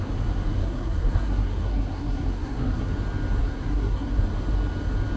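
Steady machine-shop background noise: a low rumble of running machinery with faint steady whines above it.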